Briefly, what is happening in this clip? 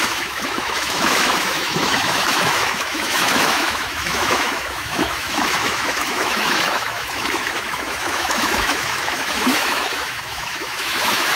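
Small waves washing onto a sandy beach.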